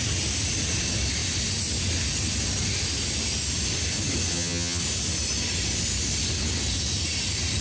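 Freight train's covered hopper cars rolling past on the rails: a loud, steady rumble and rail noise that does not let up.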